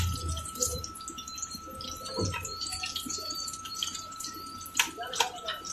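Aloo chops deep-frying in a kadai of hot oil, a faint steady sizzle with scattered crackles and pops. Mixed in is the wet squish of a hand working thick batter in a pot. A faint steady high tone runs underneath.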